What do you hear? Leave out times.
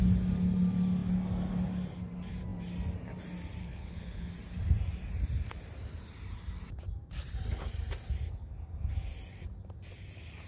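Aerosol can of Rust-Oleum hammered spray paint hissing in repeated bursts with short pauses, laying a coat of paint on a metal housing. Under it.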